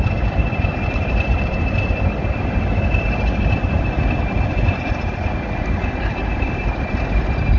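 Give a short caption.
Class 20 diesel locomotive's English Electric eight-cylinder engine running: a steady low rumble with a thin, steady high whistle over it.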